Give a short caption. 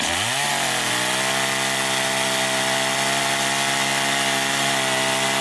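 Gas chainsaw running and cutting logs. Its engine note wavers and glides between cuts.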